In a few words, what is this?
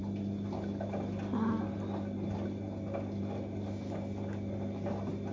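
washing machine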